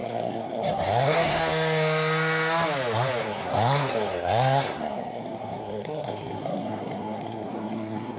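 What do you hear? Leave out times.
Chainsaw cutting a felled eucalyptus trunk.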